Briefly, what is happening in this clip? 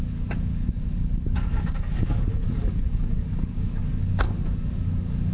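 2015 Nissan Frontier Pro-4X's V6 engine idling with the truck stopped, a steady low rumble, with a few sharp clicks or knocks now and then.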